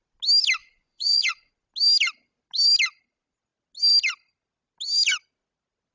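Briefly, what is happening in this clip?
Golden eagle calling: a long series of about twenty high, thin whistled calls, each sliding steeply down in pitch.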